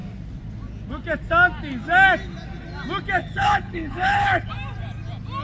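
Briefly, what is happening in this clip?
People shouting across a soccer pitch.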